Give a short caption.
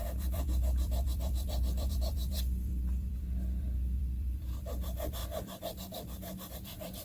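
A metal reed file rasping across the Bonanza cane of a bassoon reed blade in quick, short, even strokes, thinning one side of the tip that measured thick. The filing comes in three runs.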